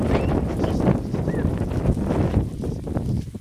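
A large herd of goats moving over dry dirt: many hooves stepping and scuffling at once, with wind rumbling on the microphone.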